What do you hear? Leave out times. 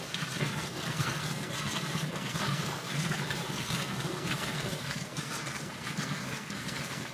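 Old Magic Chef top-load washer agitating a tub of water and clothes: steady sloshing and churning of water around the agitator, over a steady low hum from the machine.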